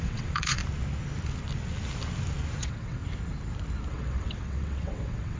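A short crunch about half a second in, from a small crunchy biscuit being bitten, then faint eating noises, all over a low steady background rumble.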